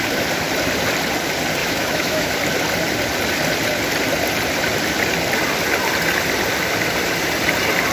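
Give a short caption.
Shallow mountain stream running over pebbles and rocks: a steady babbling rush of water.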